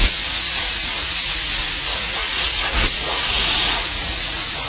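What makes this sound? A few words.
compressed air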